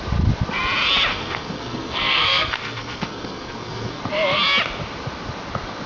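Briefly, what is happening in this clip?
Horse's hooves striking a paved road in gait.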